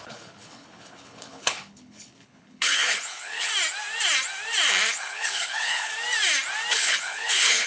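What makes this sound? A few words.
power planer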